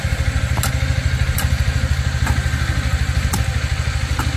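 A small engine running steadily with a low, fast, even throb. Sharp light ticks come through about once a second.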